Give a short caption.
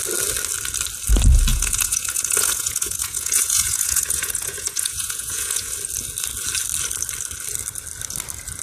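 Sausages sizzling in an oiled grill pan over a wood campfire.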